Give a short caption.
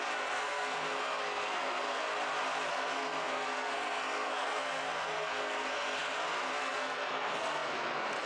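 Grave Digger monster truck's supercharged V8 engine revving hard as the truck turns on the dirt.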